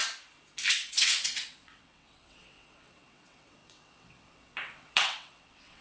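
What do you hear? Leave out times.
A small spice jar being handled and opened.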